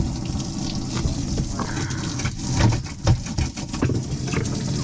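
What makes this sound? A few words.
live well pump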